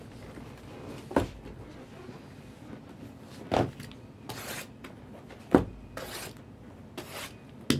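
Shrink-wrapped cardboard hobby boxes of trading cards being handled and set down on a table: a few sharp knocks, the loudest about two-thirds of the way in, between short rasps of cardboard and plastic sliding. Near the end a box cutter scrapes over the wrap of one box.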